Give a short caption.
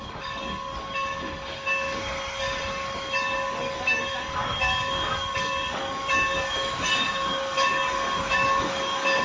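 1906 Norfolk & Western 4-8-0 steam locomotive moving slowly, with steam hiss and a steady, regularly struck ringing.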